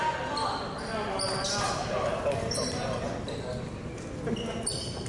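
Gym sounds between volleyball rallies: many short, high sneaker squeaks on the hardwood floor, a ball bouncing, and players' voices, all echoing in the large hall.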